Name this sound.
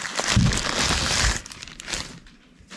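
plastic bag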